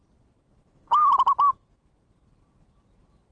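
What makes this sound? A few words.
zebra dove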